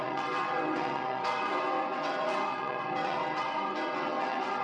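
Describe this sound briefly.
The big swinging church bells of St. Vitus Cathedral, rung by hand from ropes, pealing loudly. Their clappers strike again and again and the strokes overlap, so the ringing hums on without a break.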